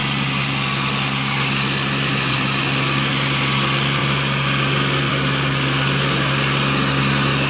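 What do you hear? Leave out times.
Tractor engine driving a bush hog (rotary cutter) through brush, held at steady revs.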